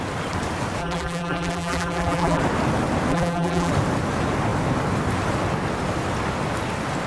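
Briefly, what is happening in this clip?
Sea waves washing in against the shore in a continuous rushing surf, the sound swelling and easing gently as each wave comes in and drains away.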